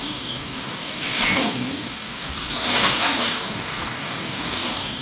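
Electric slot cars racing round the track, their small motors whining and the cars hissing along the slots, swelling about every second and a half as the pack comes past.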